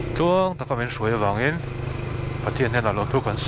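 Motorcycle engine running steadily at road speed, a constant low drone under a rider's talking.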